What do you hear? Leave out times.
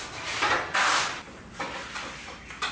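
Steel rebar being bent by hand with a bending bar on a wooden jig set with steel pegs: irregular metal clanks and scrapes, a few with a brief ring.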